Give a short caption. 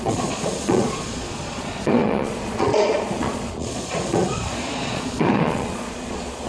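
Tyre-shop work.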